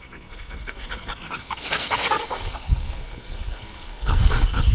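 A dog panting and running through tall grass, with its footfalls and the rustling grass loudest about four and a half seconds in.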